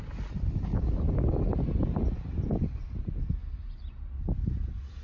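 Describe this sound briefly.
Handling noise from a phone being moved around inside a car's cabin.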